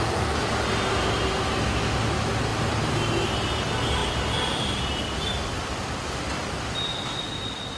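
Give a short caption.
Road traffic on a rain-wet road: a steady hiss of tyres and engines.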